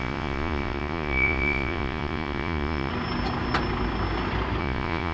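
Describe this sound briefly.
Road traffic driving past: diesel lorries and vans.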